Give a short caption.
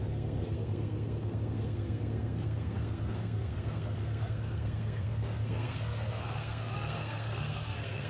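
Engines running: a steady low engine drone.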